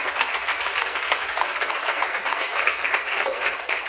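An audience applauding steadily, dense clapping that eases slightly near the end.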